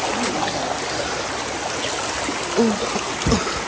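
Shallow rocky stream running steadily, with a brief low thump about three and a half seconds in.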